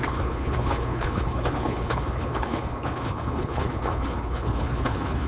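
Paper 20-peso banknotes being counted by hand one at a time: a short crisp flick of each bill as it is peeled off the stack, about two a second at an uneven pace.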